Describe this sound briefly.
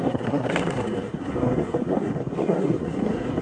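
Vehicle moving along a road.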